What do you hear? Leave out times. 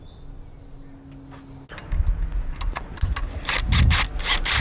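Wrench on a long socket extension working a seized exhaust flange nut loose.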